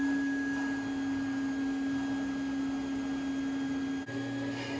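Plush-stuffing machine's blower motor running steadily with a constant hum, blowing polyester fiberfill around its tank and into a stuffed animal. The hum drops out for an instant about three-quarters of the way through, then carries on.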